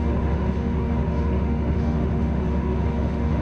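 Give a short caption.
A 2019 Nova Bus LFS's Cummins L9N natural-gas engine and Voith transmission heard from inside the moving bus: a steady low drone with a steady whine on top.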